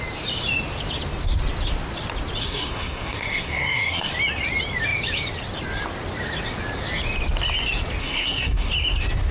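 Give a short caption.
Birds chirping and singing constantly in the background.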